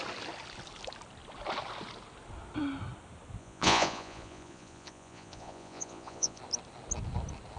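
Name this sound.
bow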